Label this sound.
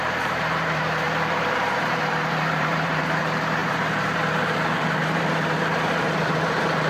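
tractor engine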